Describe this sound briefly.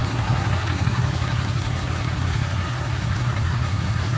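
Dodge Ram 3500 pickup's engine idling steadily, heard from beside the truck.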